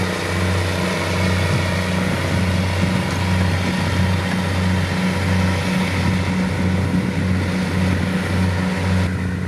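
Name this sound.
diesel engine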